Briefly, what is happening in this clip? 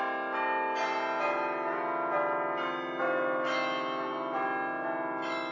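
Bells ringing, a run of overlapping strikes whose tones ring on into one another.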